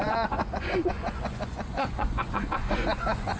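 Indistinct voices of several people, short broken-up calls and noises rather than clear talk.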